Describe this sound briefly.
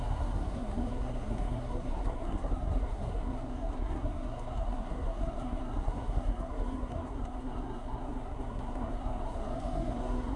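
Homemade ride-on garden-railway locomotive running steadily along its track, heard from inside its cab: a constant drive drone with a low rumble.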